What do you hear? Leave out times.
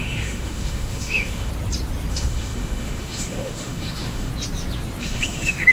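Several birds chirping and calling: many short, quick high calls scattered throughout.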